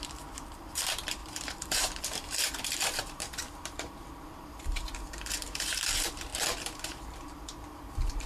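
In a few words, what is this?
card pack wrapper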